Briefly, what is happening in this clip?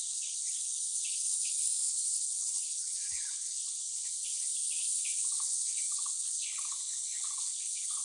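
Forest ambience: a steady high-pitched drone of crickets and other insects.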